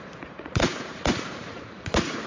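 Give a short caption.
Many fireworks exploding in quick, irregular succession.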